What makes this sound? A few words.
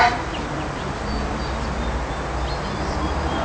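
bird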